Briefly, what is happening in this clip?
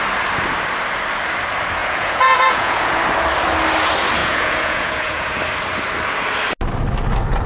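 Highway traffic passing.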